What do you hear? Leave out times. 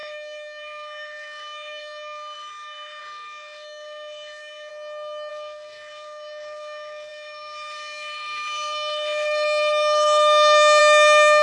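American Signal rotating outdoor warning siren sounding a steady alert.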